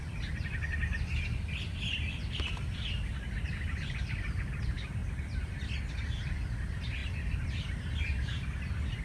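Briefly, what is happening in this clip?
Small songbirds chirping: many short high chirps throughout.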